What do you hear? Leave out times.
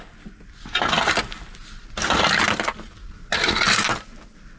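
Steel shovel blades scraping and digging into dry, stony soil, in quick irregular scrapes and crunches.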